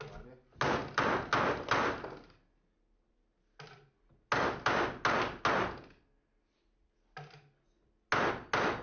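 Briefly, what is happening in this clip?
Hammer blows on a bent steel reciprocating-saw blade, hammering it straight: sharp metallic strikes in quick bursts of three to five.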